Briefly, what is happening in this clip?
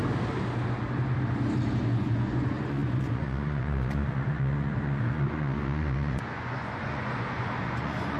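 Steady low rumble of vehicle engines running.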